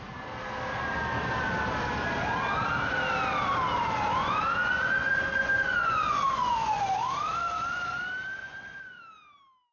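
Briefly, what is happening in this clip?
Road traffic noise.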